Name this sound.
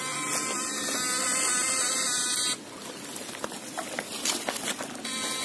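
electrofishing shocker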